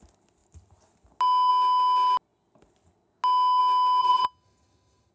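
Two loud censor bleeps, each a steady one-second tone about a second apart, edited over speech. A few soft footfalls of socked feet on the wet floor come just before the first bleep.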